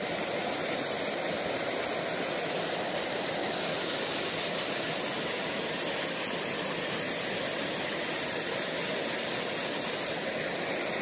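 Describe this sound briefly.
A steady, even hiss of outdoor background noise with no distinct events.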